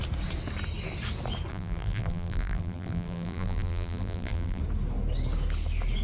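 Woodland birds giving several short chirping calls, some sweeping down in pitch, over scattered footsteps on a leaf-strewn dirt path and a steady low rumble.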